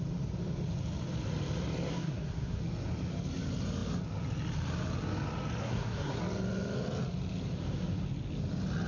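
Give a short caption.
A field of DIRTcar Sportsman dirt modifieds, their crate V8 engines running together as the pack passes on a warm-up lap. Cars go by one after another, each engine's pitch rising and falling as it passes, over a steady low drone from the rest of the field.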